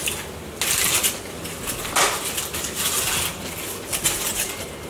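Aluminium foil burger wrappers crinkling and rustling as they are unwrapped and handled, with one sharp crackle about two seconds in.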